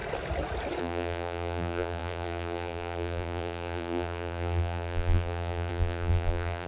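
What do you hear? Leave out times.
Shallow river water rushing and splashing over a submerged wall of piled river stones: a steady wash of water noise.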